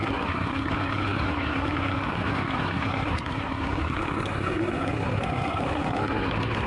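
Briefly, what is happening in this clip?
Diesel engine of a wheeled tractor with a front loader, driving along a dirt road.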